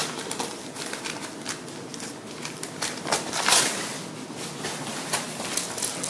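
Newspaper crinkling and rustling in irregular bursts as a puppy tears and worries at it, loudest about three and a half seconds in.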